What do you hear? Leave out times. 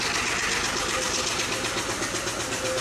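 Sri Lanka Railways diesel-hauled passenger train moving slowly past, its diesel locomotive engine running with an even rapid pulsing and a steady hum.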